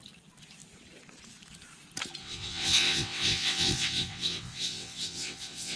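Water splashing and sloshing, faint at first, then louder about one and a half seconds in with a dense run of sharp splashes and knocks.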